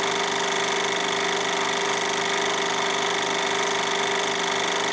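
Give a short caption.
Film projector running: a steady mechanical whir with a fast, even clatter that does not change.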